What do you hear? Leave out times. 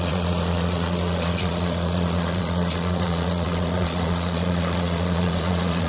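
Tractor-driven peanut thresher running: the steady drone of the tractor engine turning the threshing drum by belt.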